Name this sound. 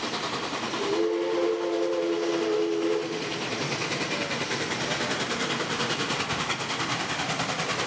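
steam train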